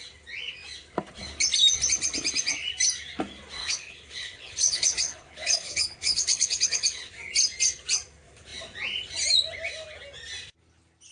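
Lovebirds chirping in quick, high-pitched runs, over and over, around a wooden nest box, with two sharp knocks early on. The chirping breaks off abruptly shortly before the end.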